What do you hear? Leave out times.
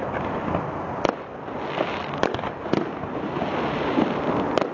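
Fireworks display: a long, irregular run of bangs and crackles from aerial shells and low-fired shots.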